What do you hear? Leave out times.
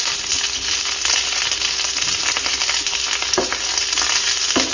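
Carrots, onion and snow peas sizzling in oil in a nonstick frying pan while a wooden spatula stirs them, knocking and scraping against the pan.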